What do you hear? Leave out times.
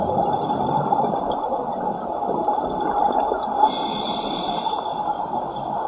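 Scuba diver breathing through a regulator underwater.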